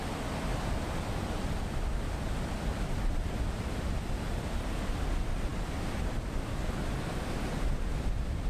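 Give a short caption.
Heavy surf of a rough sea, waves breaking and washing in one after another in a continuous loud rush that swells as each one crashes. Wind rumbles on the microphone underneath.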